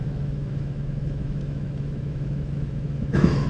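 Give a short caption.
Steady low hum in a quiet room.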